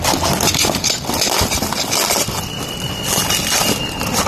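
A snap-off box cutter slitting open small cardboard firework boxes, then the cardboard crackling and scraping as one box is pulled open. The sound is a string of irregular short scrapes and clicks.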